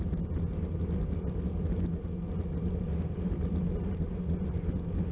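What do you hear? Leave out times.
Steady low rumble of wind buffeting the microphone and tyre noise from a road bicycle ridden at race speed, with no break or change throughout.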